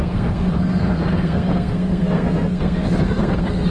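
Offshore speedboat running flat out, its engines giving a loud, steady drone, mixed with wind buffeting the microphone and the rush of spray from the wake.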